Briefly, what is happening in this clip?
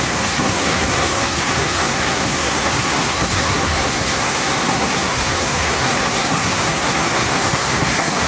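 Creek water pouring over a small waterfall ledge.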